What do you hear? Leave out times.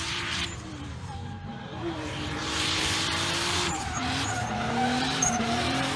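Car engine revving up and down several times while its tyres squeal in a drifting slide.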